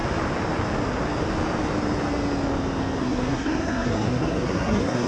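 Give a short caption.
Honda CBR1000RR superbike's inline-four engine at track speed, largely buried under steady wind rush on the onboard camera.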